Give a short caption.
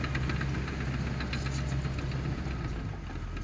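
Diesel engine of a tracked land-clearing machine running steadily under work.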